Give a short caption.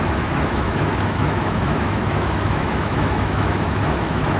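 Steady mechanical din of a running automatic prong snap button machine.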